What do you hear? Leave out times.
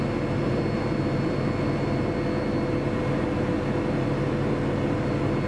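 Helicopter in flight heard from inside the cabin: the steady drone of the rotor and engine, with a constant whine over it that holds the same pitch throughout.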